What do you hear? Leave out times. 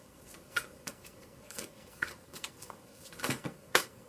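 Tarot deck being shuffled by hand.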